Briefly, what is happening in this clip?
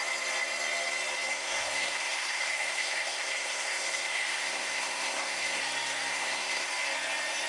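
Plunge-cut track saw running along its guide rail, cutting through a stack of OSB sheets in one long, steady pass.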